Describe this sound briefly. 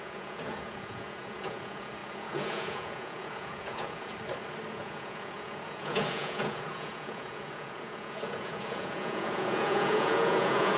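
Mack automated side-loader garbage truck running at the curb while its arm picks up and tips a roll-out garbage bin.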